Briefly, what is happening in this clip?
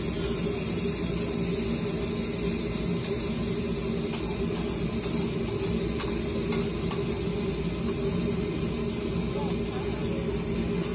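Minced pork and eggs sizzling on a large flat iron griddle.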